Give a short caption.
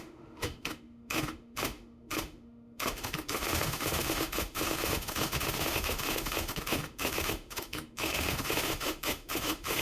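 1980 IBM Selectric III electric typewriter typing quickly, its typeball striking cardstock in a dense run of sharp clacks, broken by short pauses several times.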